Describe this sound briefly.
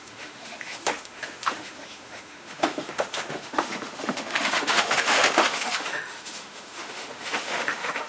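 Puppies at play.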